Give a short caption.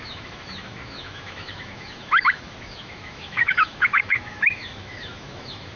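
Young yellow-vented bulbul (trucukan) calling in bouts of rapid chattering notes, with short gaps and single brief bursts between them.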